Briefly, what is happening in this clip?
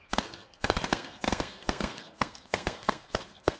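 Fireworks going off: a few single loud bangs.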